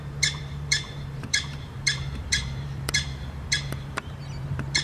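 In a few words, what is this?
prairie dog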